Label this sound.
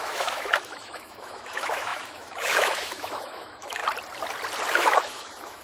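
waves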